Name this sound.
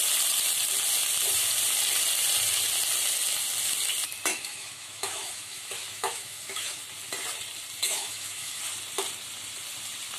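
frying food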